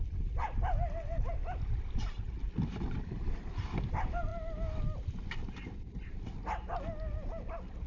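A dog whining: three drawn-out, wavering high whines, a few seconds apart, over a steady low rumble.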